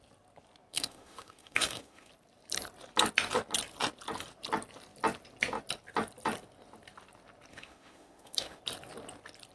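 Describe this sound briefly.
Two people eating rice and fish curry with their hands: short, irregular chewing and mouth sounds with quiet gaps between them.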